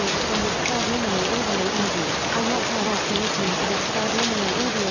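Steady rain sound with a quieter voice speaking underneath it: spoken affirmations layered beneath a rain track, as in subliminal audio.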